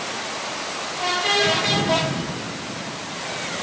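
A car horn honks about a second in, one short blast and then a second brief toot, over a steady rushing of floodwater running across the street.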